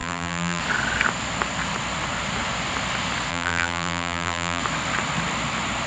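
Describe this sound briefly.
Steady outdoor rushing of wind and ocean surf on the microphone.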